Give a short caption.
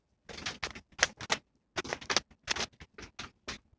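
Plastic MRE pouch packaging crinkling and rustling in irregular bursts as hands handle and open it.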